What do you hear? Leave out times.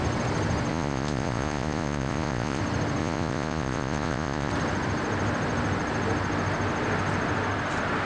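Steady low rumble of highway traffic and idling engines.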